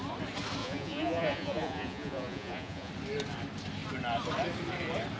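People talking close by, their conversation running on, over a steady low rumble.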